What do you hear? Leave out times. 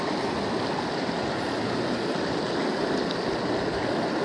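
Creek water running steadily: a continuous rushing with no breaks.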